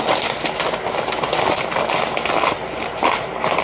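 Plastic flour packet crinkling as it is handled to add more tempura flour to the batter: a run of irregular crackles and rustles, with one louder crackle a little after three seconds in.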